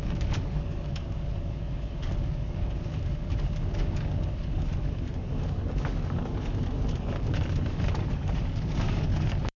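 Low rumble inside a vehicle's cab as it drives slowly along a rough dirt farm track, with scattered small clicks and knocks from the tyres on the stony surface. The sound cuts off suddenly shortly before the end.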